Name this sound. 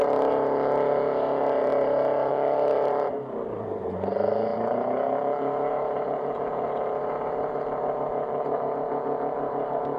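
car engine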